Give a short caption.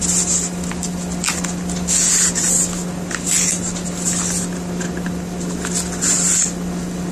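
Cardboard box packaging and paper inserts being handled and slid out by hand.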